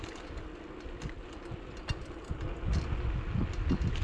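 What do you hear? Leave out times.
Bicycle riding noise on a paved street: a steady low rumble of wind on the camera microphone and tyres on the road. A faint steady hum runs underneath, with scattered clicks and knocks from the bike.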